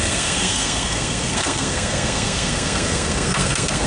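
Mercedes-Benz G-Class V8 idling at the kerb with a steady low rumble. There is a sharp click after about a second and a half, then a quick run of three clicks near the end as the rear door handle is pulled and the latch opens.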